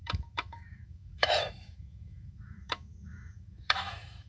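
A metal spoon scraping and clinking in a pan as roasted gram flour (besan) is scooped out: a few sharp clinks and short scrapes, the loudest about one and a half seconds in and again near four seconds.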